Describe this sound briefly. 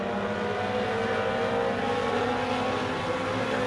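A pack of four-cylinder Super Stock race cars running laps together, several engines at once rising and falling in pitch through the turns.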